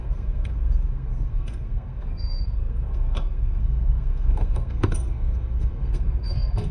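Scattered light clicks and taps from handling an opened smartphone and small repair tools, over a steady low hum.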